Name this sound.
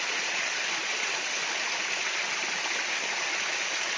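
water spout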